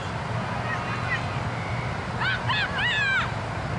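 Children shouting and yelling during play, in a few short, high-pitched, rising-and-falling cries about two and a half to three and a half seconds in, over a steady low background rumble.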